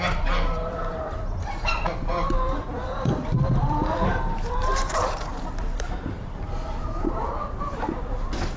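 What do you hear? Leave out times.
A kitchen knife slicing a carrot into rounds against a wooden cutting board.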